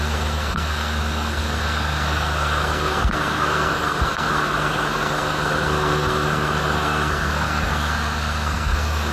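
Steady low mechanical hum with a hiss over it, and three sharp clicks about a half, three and four seconds in.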